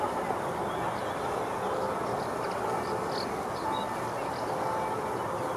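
Bumblebees buzzing among flowering lavender over a steady background noise, with a few short, faint high chirps from small birds.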